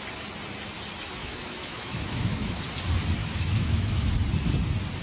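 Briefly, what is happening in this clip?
Heavy rain falling steadily during a thunderstorm.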